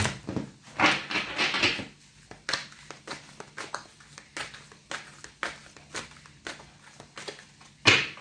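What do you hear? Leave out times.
A deck of gilt-edged tarot cards being shuffled by hand: an irregular run of card rustles and snaps, with a few longer swishes.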